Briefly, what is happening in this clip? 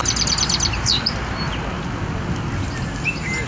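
Small songbirds chirping and twittering.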